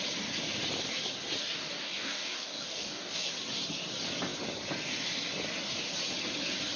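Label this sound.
train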